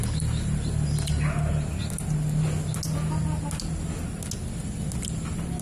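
Water drops falling into a shallow pool over stones, landing as sharp, irregular plinks, the clearest about two and three seconds in, over a steady low hum.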